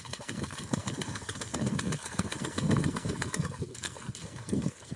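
Muddy water sloshing and splashing as a large metal basin is worked through shallow water, in an irregular, uneven rush that is loudest in the middle.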